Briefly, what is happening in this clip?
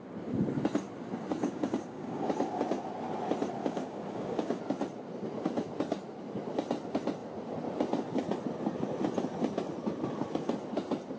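Stainless-steel electric commuter train in green-and-orange stripes, an E231 series set, passing close on the near track.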